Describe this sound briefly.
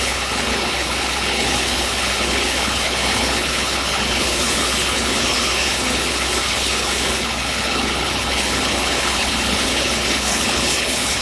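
Belt grinders running while steel billhook blades are ground against the abrasive belt: a steady grinding rasp over a constant motor hum.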